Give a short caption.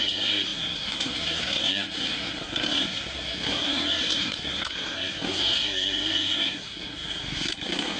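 Dirt bike engine riding along a trail.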